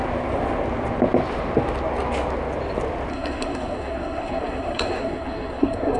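Metal spoon clinking against porcelain saucers as halva is spooned on and smoothed: two quick clinks about a second in, a lighter tap just after, and another sharp clink about five seconds in, over a steady low background.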